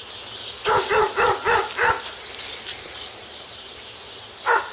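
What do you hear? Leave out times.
Pet wolf giving short pitched calls in quick clusters.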